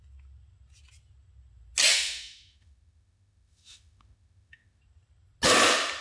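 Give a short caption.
WE Glock 26 Gen 4 gas blowback airsoft pistol firing.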